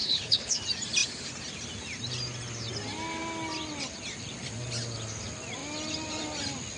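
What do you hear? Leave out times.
Birds calling in the trees.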